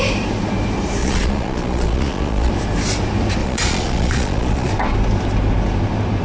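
Indoor room tone: a steady low hum under a faint hiss, with a few light clicks and taps about three and a half to four and a half seconds in.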